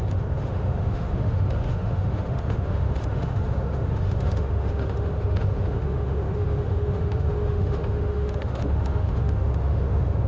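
Mk3 Ford Cortina GXL cruising at about 30 mph, heard inside the cabin as steady engine and road rumble. A faint steady whine comes in for a few seconds midway.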